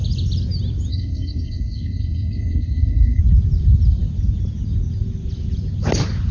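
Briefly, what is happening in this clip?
Birds singing in two spells over a low steady rumble of wind on the microphone.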